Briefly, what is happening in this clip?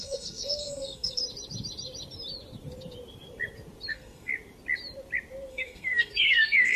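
Rainbow lorikeets chattering: bouts of shrill, rapid screeches and buzzy trills.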